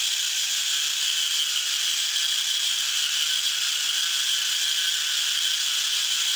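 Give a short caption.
Small battery-powered electric motor and gearbox of a homemade toy crawler tractor whirring steadily as it drives the tracks.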